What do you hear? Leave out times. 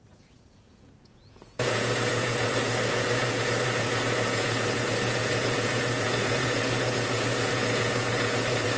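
Four faint clicks as a micrometer is set on a small brass part.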